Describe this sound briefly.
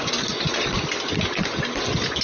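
A pond of young catfish feeding at the surface, with many small irregular splashes and pops as the fish snap floating crickets off the water.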